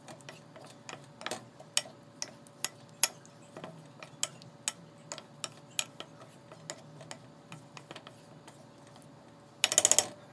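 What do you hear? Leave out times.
A spatula scraping and clinking against a stainless-steel wok while stirring baked beans in a thick tomato sauce.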